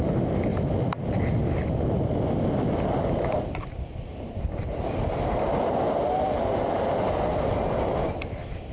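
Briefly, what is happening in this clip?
Wind rushing over a paraglider's pole-mounted action-camera microphone in flight.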